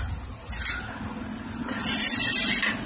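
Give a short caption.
Metal spatula scraping under a flatbread on an iron tawa in two short scrapes, with two sharp clinks of metal on the pan.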